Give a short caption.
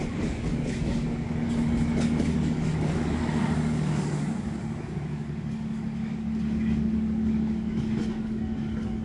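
KRL Commuter Line electric train passing close alongside the platform, its wheels clacking over the rail joints under a steady hum. The last car goes by and the train runs on away down the line.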